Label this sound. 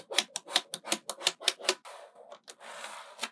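magnetic balls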